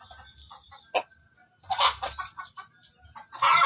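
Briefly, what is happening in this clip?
Free-range chickens.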